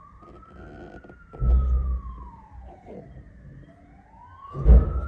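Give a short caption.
A siren wailing.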